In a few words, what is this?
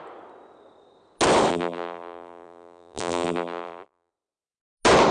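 pistol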